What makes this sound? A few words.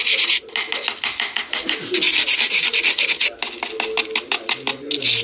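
scratching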